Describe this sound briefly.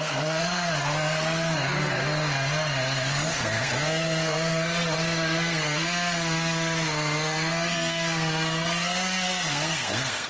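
Chainsaw running under load as it cuts through a walnut trunk, its engine pitch dipping and recovering again and again as the chain bites into the wood.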